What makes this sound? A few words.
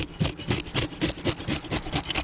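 fish scaling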